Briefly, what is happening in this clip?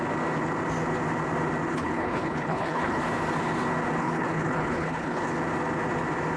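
Steady in-cabin drone of an Airbus A320-232 in flight, heard beside the wing: the IAE V2500 turbofan's hum and rushing airflow, with a thin steady high whine over a low hum.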